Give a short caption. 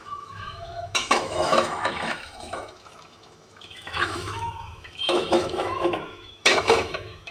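Beef and masala paste frying in a metal pot.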